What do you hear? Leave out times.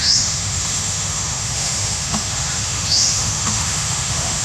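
Outdoor tree-canopy ambience.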